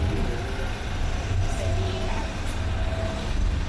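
Street ambience: a steady low rumble of road traffic passing on a city street.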